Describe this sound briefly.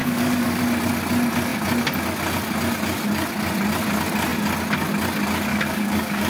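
Sonalika DI 750 tractor's diesel engine running steadily while the tractor drives, heard from the driver's seat.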